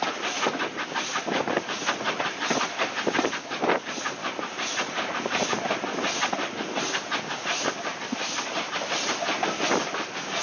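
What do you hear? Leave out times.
Steam train running at speed, heard from an open carriage window.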